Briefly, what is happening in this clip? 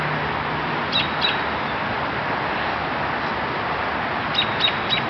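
A bird's short, high chirps in groups of two or three, over a steady rushing background noise.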